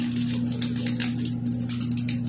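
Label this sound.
wrapper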